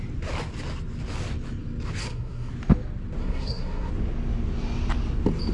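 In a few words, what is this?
handbag handling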